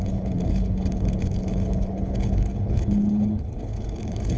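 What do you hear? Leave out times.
Ferrari 458's mid-mounted V8, heard from inside the cabin.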